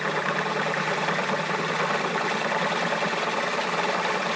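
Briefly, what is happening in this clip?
Experimental 50cc two-stroke engine on its first test-fire, running in bursts. It runs steadily.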